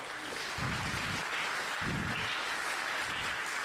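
Audience applauding, steady and faint.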